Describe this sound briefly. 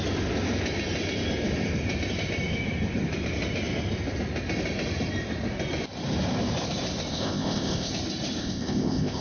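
Freight train passing close by.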